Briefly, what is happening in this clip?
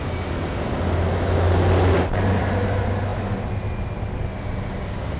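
Heavy six-wheeled military trucks driving past close by, their engines making a steady low drone over the noise of the traffic.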